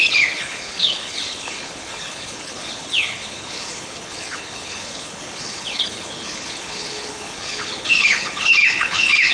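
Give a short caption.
Brown partridge (teetar) calling.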